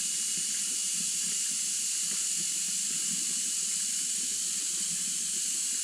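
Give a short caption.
Cicadas in a chorus.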